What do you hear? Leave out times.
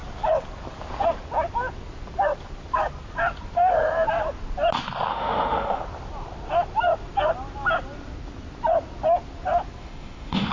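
Pack of beagles baying on a rabbit's trail, a fast, steady run of short yelps that continues throughout.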